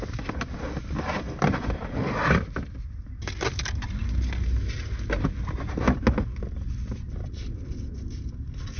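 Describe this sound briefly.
Hands handling plastic Pioneer speaker pods on a car's rear trim shelf: rustling and scraping, with scattered light knocks and clicks as the pods are pressed and slid into place.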